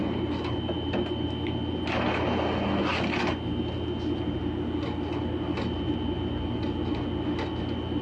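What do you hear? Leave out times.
HP Deskjet 2300 inkjet printer running a test print with freshly refilled cartridges.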